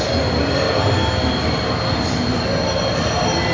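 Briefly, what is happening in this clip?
Industrial plant machinery running: a constant high-pitched whine over a rough low rumble.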